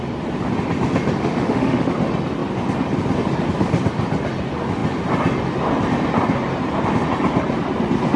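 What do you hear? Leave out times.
Train drawn by an Indian Railways WAP-7 electric locomotive growing louder as it approaches.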